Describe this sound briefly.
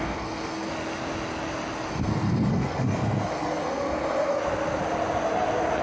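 Open-field sound at a cricket match with wind noise on the microphone.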